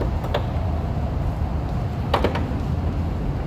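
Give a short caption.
Ratchet head of a torque wrench with a 5/16-inch socket clicking as a nut is backed off: a handful of sharp, irregular clicks.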